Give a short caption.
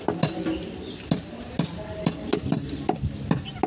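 A broad-bladed butcher's knife chopping goat meat on a wooden stump block.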